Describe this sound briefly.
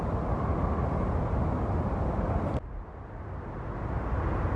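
Steady low outdoor background rumble.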